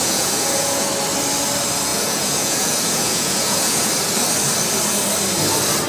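Dyson DC31 Animal handheld vacuum cleaner running at full suction while its brush nozzle is drawn over a mat: a steady, high-pitched rush of air and motor that stops abruptly near the end.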